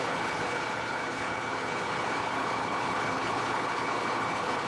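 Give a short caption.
Large circular sawmill blade spinning with its belt-driven power unit running steadily.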